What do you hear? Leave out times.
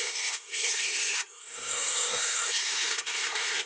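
A Dremel rotary tool with a carbide bit spins up to a high steady whine and grinds against the pressed-steel body of a vintage Tonka toy truck.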